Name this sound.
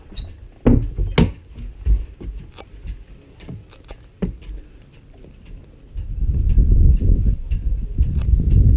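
wind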